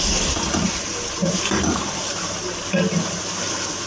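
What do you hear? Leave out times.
Chicken pieces frying with ginger-garlic paste in a pot, sizzling steadily.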